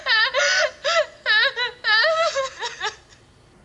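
A young woman sobbing and wailing in short, high, breaking cries that stop about three seconds in.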